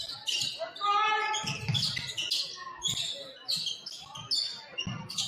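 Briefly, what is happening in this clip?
Basketball dribbled on a hardwood gym floor during live play, short repeated thuds, with players' voices and shouts echoing in a large gym.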